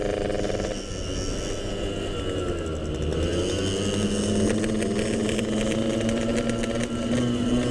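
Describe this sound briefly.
Yamaha RX-King's two-stroke single-cylinder engine running under way, heard from on board the bike.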